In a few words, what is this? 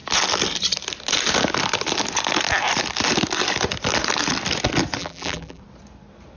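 foil wrapper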